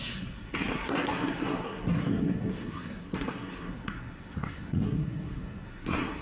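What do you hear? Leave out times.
Tennis serve in an echoing indoor court hall: a tennis ball bouncing on the hard court.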